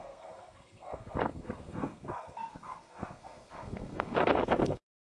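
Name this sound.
dog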